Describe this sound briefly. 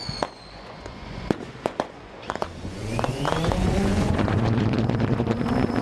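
Firework bangs and crackles with a falling whistle.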